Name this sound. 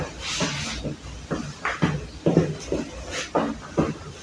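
breathing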